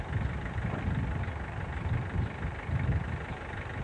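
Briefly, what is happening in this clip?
Wind buffeting the camcorder's microphone in uneven gusts over a steady rumble.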